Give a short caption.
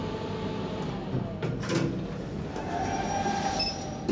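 2012 SMW traction elevator just arrived at its landing.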